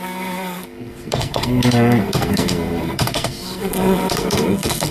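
A fly buzzes briefly, then a computer keyboard is typed on in quick clicks from about a second in.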